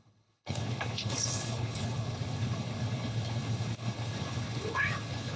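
Domestic cat meowing, a short rising call about four and a half seconds in, over steady outdoor background noise.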